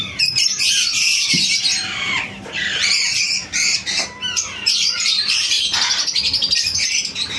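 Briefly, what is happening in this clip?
A crowd of Alexandrine parakeet chicks calling without pause in a dense, shrill chatter, laced with many short falling squawks: the begging calls of hungry chicks at hand-feeding.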